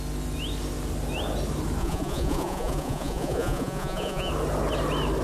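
Birds chirping: a few short rising chirps, then from about three and a half seconds in, repeated pairs of arching calls, over a faint outdoor background noise that grows louder toward the end.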